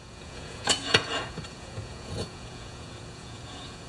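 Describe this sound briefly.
Steel feeler gauge leaves and a chainsaw guide bar being handled on a workbench: a few light metal clicks.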